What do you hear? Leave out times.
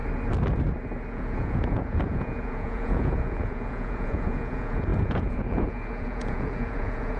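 Wind buffeting the microphone on the deck of a cargo ship running at speed, over the rush of water along its hull and a steady hum.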